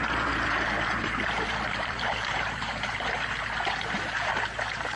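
Shallow muddy water trickling and sloshing, with many small, quick splashes from hands groping through it for fish.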